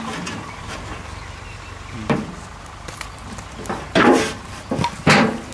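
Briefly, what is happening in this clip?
Hollow knocks and clatters of empty metal oil tins being lifted and set down on hard ground.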